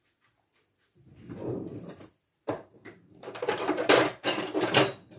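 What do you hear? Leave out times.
Cream sauce being stirred with a spoon in an enamel pot and poured over sliced potatoes in a metal baking tin.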